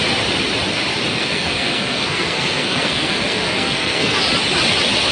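Steady rushing noise of wind and surf on a sea beach, even throughout.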